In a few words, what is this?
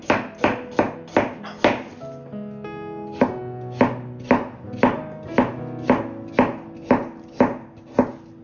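knife chopping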